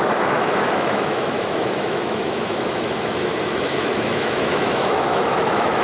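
Ocean surf breaking on a pebble beach: a steady wash of waves that swells about four and a half seconds in.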